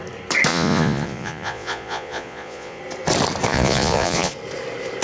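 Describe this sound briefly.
A few sharp knocks and thuds.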